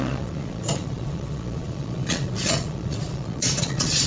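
Glass canning jars being handled and set down while a pressure canner is loaded. Several short glassy clinks and knocks, the loudest a little after three and a half seconds in, over a faint steady low hum.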